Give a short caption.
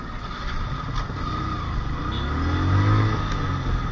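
Motorcycle ride through city traffic: the bike's engine running under wind and road noise.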